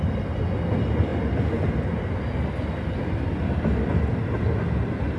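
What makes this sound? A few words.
freight train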